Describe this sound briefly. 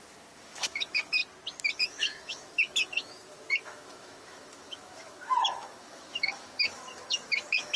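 Young chicks peeping.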